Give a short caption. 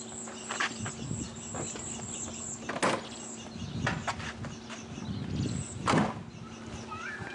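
A few sharp clunks and knocks from a 1978 Chevrolet Corvette's door and cabin hood release as the hood is being opened.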